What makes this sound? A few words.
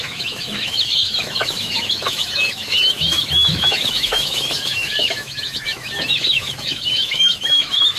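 chicks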